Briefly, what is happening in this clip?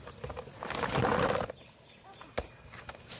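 Irregular rustles, snaps and knocks.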